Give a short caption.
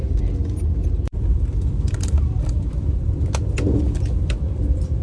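Steady low running rumble inside a moving Vande Bharat Express electric train coach, with scattered clicks and rustles from snack packets being handled.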